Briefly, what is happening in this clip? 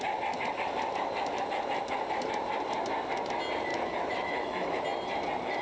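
G gauge model train running along the track, its wheels clicking rapidly and regularly over the rail joints over a steady running rumble.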